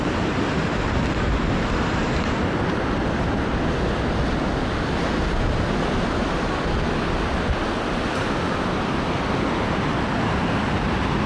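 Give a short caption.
Surf washing over a rocky shore, a steady rush, with wind buffeting the microphone.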